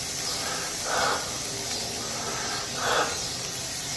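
Sausages sizzling on a grill grate while tongs turn them, with a steady hiss and two brief noisy swishes, about a second in and about three seconds in.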